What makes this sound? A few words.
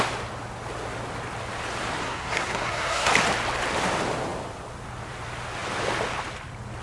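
sea waves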